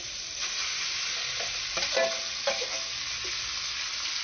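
Masala sizzling steadily in a hot kadai while a metal ladle scrapes boiled potatoes out of a steel bowl, clinking against it a few times. The sharpest clink comes about two seconds in.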